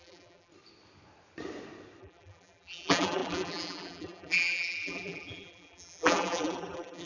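Badminton rally: a shuttlecock struck by rackets, a softer hit about one and a half seconds in, then three loud sharp cracks about a second and a half apart, each echoing in a large hall. Short squeaks of shoes on the court mat come between the shots.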